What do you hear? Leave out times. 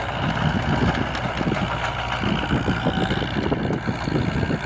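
Crawler-tracked tractors' diesel engines running under load as their rear rotary tillers churn dry soil.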